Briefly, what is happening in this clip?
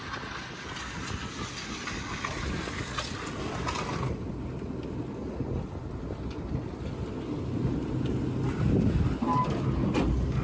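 Tractor engine running steadily, with a low even hum.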